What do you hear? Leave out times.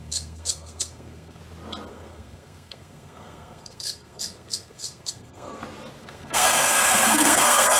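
Straight razor scraping through lathered stubble in a series of short, crisp strokes.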